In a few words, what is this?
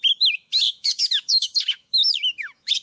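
magpie-robin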